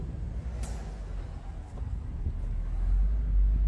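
FAW JH6 truck's engine and drivetrain drone, heard from inside the cab while driving, with a brief hiss about a second in. The low rumble grows louder near the end.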